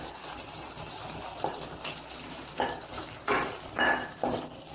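Thick masala gravy sizzling faintly in a nonstick pan as roasted paneer cubes are tipped in, with about half a dozen light knocks spread through it.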